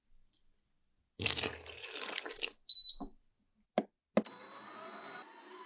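Ingredients rustle into a stainless-steel mixing bowl, followed by a short high beep and two clicks. A stand mixer's motor then starts with a rising whine and settles into a steady hum as its dough hook kneads bread dough.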